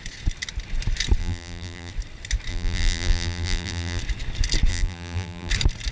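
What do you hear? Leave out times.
Mountain bike descending a rough dirt trail: a steady rolling hiss of tyres and air, broken by frequent irregular knocks and rattles of the frame, chain and suspension over bumps.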